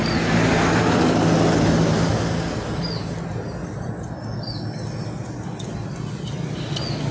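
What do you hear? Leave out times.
Engines of passing road traffic, rising and fading.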